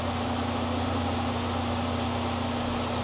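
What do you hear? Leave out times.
A steady low mechanical hum.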